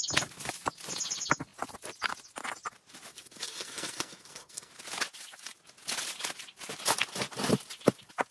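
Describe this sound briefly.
Irregular knocks, clicks and rustling throughout.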